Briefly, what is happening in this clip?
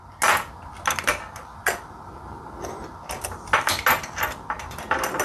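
Scattered light metal clicks and clinks from a Leatherman Rebar multitool being handled, its pliers shifted in the hand and a coat-hanger wire set into the cutters.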